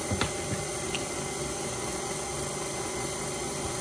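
Tilt-head stand mixer running steadily at low speed, its flat beater creaming softened cream cheese and butter, with a faint click about half a second in.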